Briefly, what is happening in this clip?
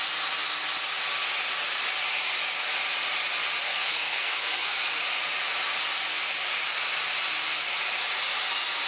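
Angle grinder running steadily, its disc grinding the woody base of a dried palm frond smooth.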